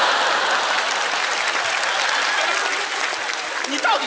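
A studio audience applauding, loudest at the start and slowly dying down.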